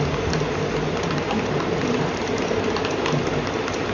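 A spoon beating eggs, oil and sugar by hand in a bowl: quick, uneven clicks of the spoon against the bowl, with the sugar not yet dissolved.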